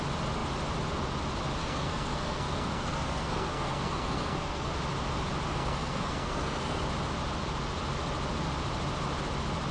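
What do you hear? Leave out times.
Helicopter in flight: a loud, steady drone of rotor and engine with a constant low hum, unchanging throughout.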